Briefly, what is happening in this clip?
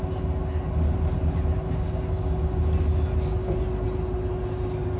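Steady low rumble of a moving road vehicle's engine and tyres, heard from inside the cabin, with a faint constant hum above it.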